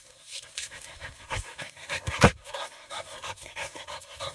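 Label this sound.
dog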